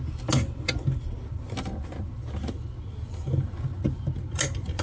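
Two sharp clicks about four seconds apart as the reset levers of two battery circuit breakers are pushed down, closing the chassis and house battery circuits. Small handling ticks fall between them, over a steady low hum.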